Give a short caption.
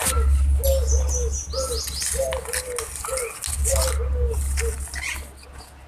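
Birds calling outdoors.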